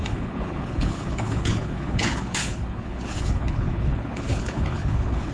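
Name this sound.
tape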